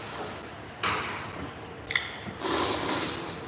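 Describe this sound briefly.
Slurping of noodles from a bowl of noodle soup, in a string of short sucks.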